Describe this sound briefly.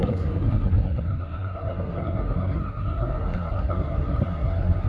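Metroboard electric skateboard rolling over concrete.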